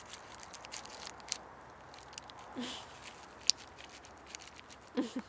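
Dry fallen leaves rustling and crackling faintly, with scattered small ticks. Two short, low, voice-like sounds: one about two and a half seconds in and one near the end.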